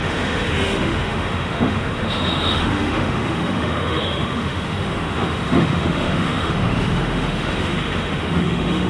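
Busy street traffic: auto-rickshaws and motorcycles passing, a steady mix of small engines and road noise, with a brief knock about five seconds in.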